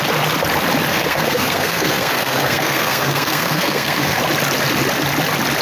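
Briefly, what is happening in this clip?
Stream current running steadily, an even rush of flowing water.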